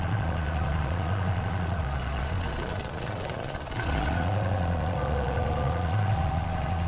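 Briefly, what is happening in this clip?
Farm tractor engine running steadily as it drives.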